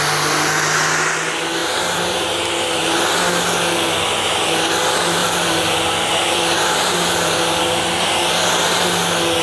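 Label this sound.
vacuum cleaner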